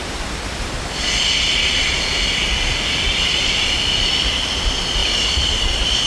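A 64 mm eleven-blade electric ducted fan on a small RC foam glider whines as the plane flies past: a high, steady whine that starts suddenly about a second in and wavers slightly in pitch.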